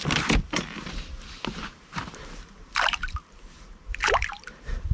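Rustling as a bait bag is handled, then loose sweetcorn thrown by hand pattering onto the lake surface in two short splashy bursts, about three and four seconds in.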